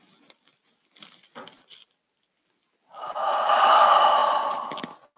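A person breathing out audibly in one long exhale lasting about two seconds, starting a little past halfway through. It is preceded by a few faint rustles and clicks.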